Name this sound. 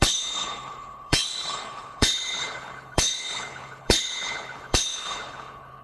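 revolver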